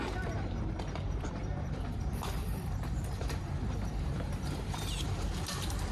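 Outdoor street ambience recorded on the move: a steady low rumble with faint voices of passers-by, and a few sharp clicks, the loudest just before the end.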